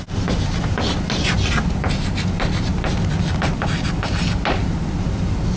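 Chalk writing on a blackboard: a quick, irregular series of short taps and scratches as letters are written, one stroke near the end louder than the rest.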